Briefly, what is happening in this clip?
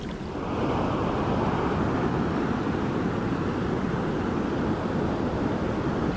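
Ocean surf washing onto a beach, with wind rumbling on the microphone.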